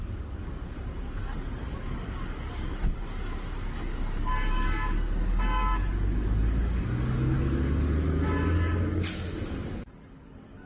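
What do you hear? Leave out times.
Street traffic.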